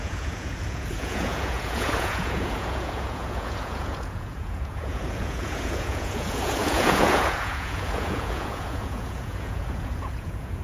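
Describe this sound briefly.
Small sea waves lapping onto a pebble beach, each wash swelling into a hiss and falling away, about four in all.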